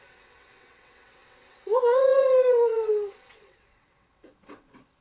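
A baby's drawn-out, high vocal squeal, about a second and a half long, rising and then slowly falling in pitch. Under it runs the faint steady whine of a handheld battery bubble machine's motor, which stops about three and a half seconds in; a few faint clicks follow.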